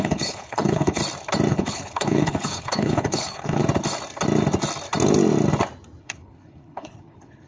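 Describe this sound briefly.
Poulan 3400 Countervibe two-stroke chainsaw being pull-started.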